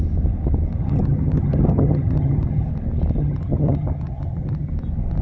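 Golf cart driving along: a steady low motor and road hum with wind buffeting the microphone, and scattered light clicks and rattles.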